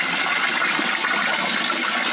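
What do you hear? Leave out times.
Hands squelching and sloshing through a basin of wet mash made of chopped greens and water.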